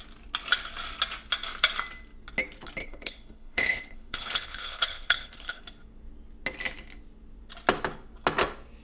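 Ice cubes scooped with a metal ice scoop and dropped into a tall glass, clattering and clinking in several separate bursts, one scoopful after another.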